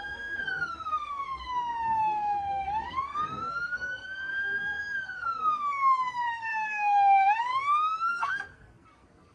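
Ambulance siren wailing, its pitch sweeping slowly up and down roughly every four to five seconds, then stopping abruptly about eight and a half seconds in.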